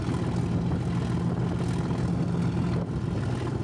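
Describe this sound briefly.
Class 37 diesel-electric locomotive's English Electric V12 engine running steadily under power just ahead, pulling the train up the gradient. A thin, steady high whistle from the turbochargers sits over the engine note, and wheel and rail noise runs beneath it.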